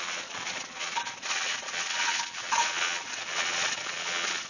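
Crushed crackers poured from a plastic bag into a nonstick skillet, the crumbs rattling and pattering onto the pan with a crinkle of the bag.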